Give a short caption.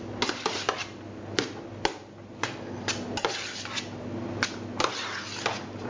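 Rice salad being tossed by hand in a stainless steel hotel pan.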